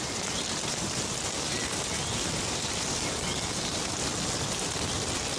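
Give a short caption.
Small birds chirping over a steady rustle of wind-blown leaves.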